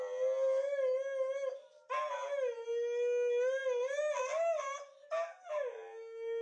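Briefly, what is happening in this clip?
Husky howling in three long howls, the first opening with a slide down in pitch.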